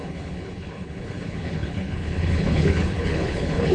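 Florida East Coast Railway freight train rolling through a grade crossing: a steady low rumble of its cars' wheels on the rails, getting louder over the last couple of seconds.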